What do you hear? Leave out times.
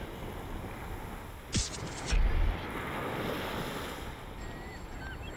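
Sea surf washing onto a beach, a steady rushing noise that slowly fades.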